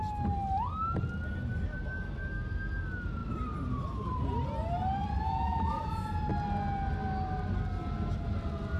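Emergency vehicle sirens wailing in slow falling and rising sweeps, a second siren overlapping the first about halfway through. Underneath is steady tyre and road noise from a car on a wet freeway, heard from inside the car.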